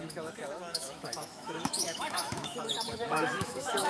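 Volleyball being struck by players' hands during a rally on a hard court: a few sharp slaps, the clearest about two seconds in and near the end, over the voices of players and onlookers.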